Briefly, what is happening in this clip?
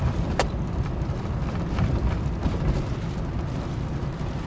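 Road and wind noise of a car driving on a wet road, heard from inside the car.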